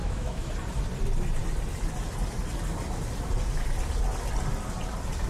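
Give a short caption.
Fountain water splashing and gushing steadily.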